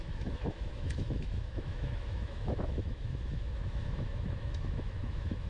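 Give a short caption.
Wind rushing over the microphone of a camera on a moving bicycle: a steady low rumble, with scattered light knocks.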